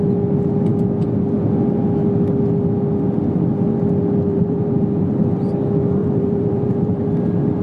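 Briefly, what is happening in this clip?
Airbus A320 cabin noise on final descent: a steady roar of engines and airflow with a constant droning tone over it.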